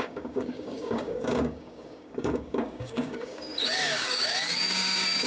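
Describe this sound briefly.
Power drill driving a screw into the oven's sheet-metal panel.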